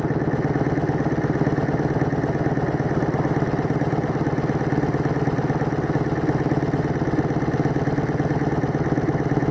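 Motorcycle engine idling steadily while the bike stands still, a low, even pulse with no revving.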